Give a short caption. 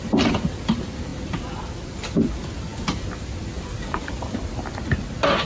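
Metal spoon clinking and scraping against a small glass dish as used tea bags are pressed and squeezed out, in irregular sharp taps.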